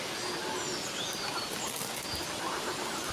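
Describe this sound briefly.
Dry grass tinder rustling and crackling as it is worked by hand and catches fire from ferro-rod sparks, with small birds chirping repeatedly in the background.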